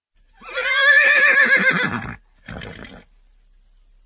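A horse whinnying: one long, loud call with a quavering pitch starting about half a second in, followed by a shorter, fainter sound.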